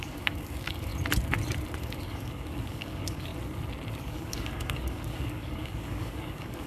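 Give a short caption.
A bicycle rolling along a paved path: steady low rumble of tyres and wind.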